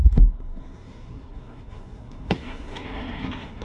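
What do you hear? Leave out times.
Handling noise of a person sitting down in a gaming chair.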